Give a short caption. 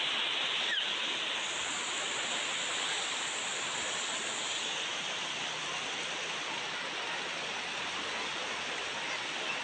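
Steady rush of shallow water cascading over a broad sloping rock face at a waterfall.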